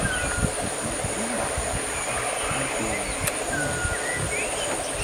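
Marsh ambience: a steady high-pitched insect drone with scattered short bird chirps, over irregular soft low knocks.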